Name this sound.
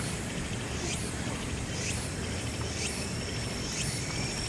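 insect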